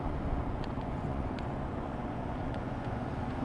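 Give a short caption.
Yamaha Sniper 150 motorcycle running on the road, its single-cylinder engine under the rush of wind over the camera microphone.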